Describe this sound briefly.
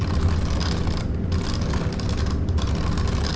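WLtoys 124018 RC buggy being handled and turned on a tabletop: plastic body and metal chassis parts clicking and rattling in stretches.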